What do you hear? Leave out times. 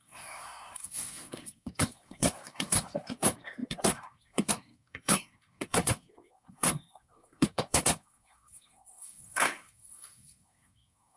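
Hammer blows tapping a part into a V-50 moped engine's aluminium crankcase.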